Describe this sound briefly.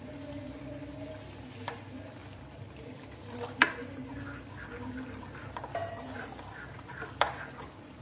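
Malpua frying in ghee in a steel pan: a quiet, steady sizzle with a few sharp clicks now and then.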